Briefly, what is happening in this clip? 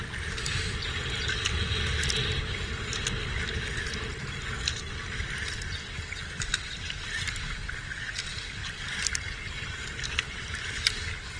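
Kayak being paddled: the double-bladed paddle dipping and splashing, with water washing and dripping and scattered small splashes. A low wind rumble sits on the helmet-mounted camera's microphone.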